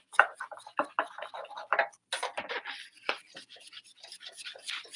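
Dry-erase board being wiped clean with quick, irregular rubbing strokes, without a proper eraser.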